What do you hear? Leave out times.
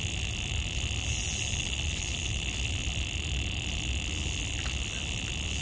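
A steady chorus of small calling animals at the waterside, a high, even hum that does not change, over a low, constant rumble.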